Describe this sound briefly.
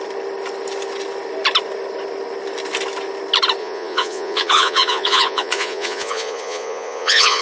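Bouts of squeaky rustling from a hospital bed, its mattress and sheets, as a leg is bent and rotated through passive stretches.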